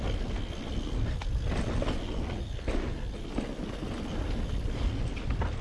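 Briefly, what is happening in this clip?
Mountain bike descending a rocky trail: a constant rush of tyre and riding noise with frequent knocks and rattles as the bike clatters over rocks.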